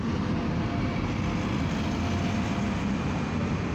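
Steady road traffic noise as cars and vans pass through a junction.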